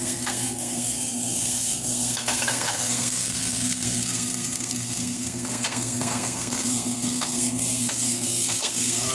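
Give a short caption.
Cubed steak sizzling as it sears in a hot frying pan, with a spatula scraping and turning the pieces in short clicks now and then. A steady low hum runs underneath.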